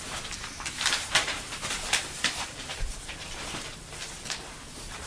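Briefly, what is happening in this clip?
Newspaper pages rustling and crackling in short, sharp crinkles as a corgi puppy noses at them.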